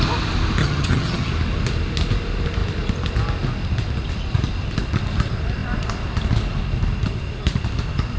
National Chi Nan University, Taiwan - Basketball court
Basketball court, Insect sounds, Traffic Sound
Nantou County, Taiwan, 25 April 2016, ~18:00